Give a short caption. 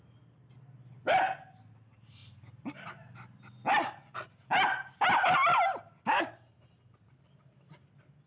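A dog barking loudly in clusters of two to four short barks.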